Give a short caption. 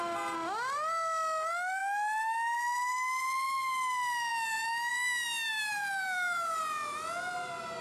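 Fire truck sirens as two fire apparatus respond.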